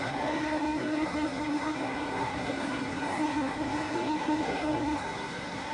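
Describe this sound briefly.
Cabin noise aboard a Boeing 757-204 while taxiing: a steady drone of its Rolls-Royce RB211 jet engines at taxi power, with several steady whining tones over a rushing noise.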